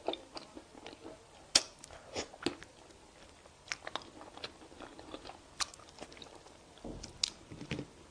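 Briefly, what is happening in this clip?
Close-miked eating sounds of chicken being chewed and bitten off the bone by hand: irregular wet mouth clicks and crunches, with several sharper snaps.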